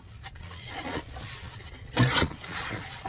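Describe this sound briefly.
Cardboard shipping box being opened by hand: flaps rubbing and scraping as they are pulled back.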